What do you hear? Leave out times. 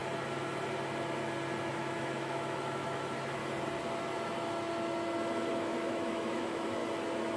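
Hoover Commercial Dual Purpose upright vacuum cleaner (C1417) running steadily.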